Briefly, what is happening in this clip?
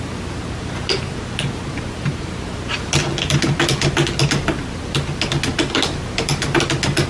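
Typing on a low-profile computer keyboard.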